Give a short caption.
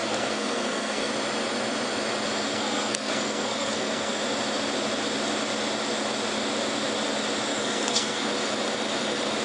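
TIG welding arc laying Monel filler onto a valve seat.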